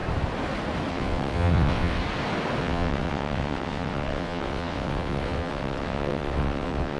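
Sea surf washing steadily against a rocky lava shore, with wind buffeting the microphone in a low gust about one and a half seconds in.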